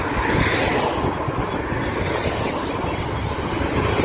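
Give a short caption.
Road traffic going past.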